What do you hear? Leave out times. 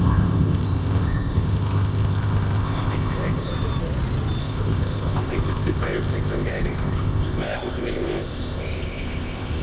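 City street ambience: a steady rumble of traffic and motorbikes, with people talking and occasional short horn toots.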